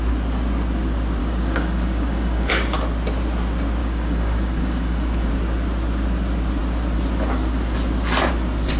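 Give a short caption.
Hand tools clicking and tapping against a sterndrive gimbal housing while a part is worked loose.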